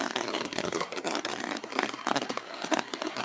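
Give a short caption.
Fireworks display finale.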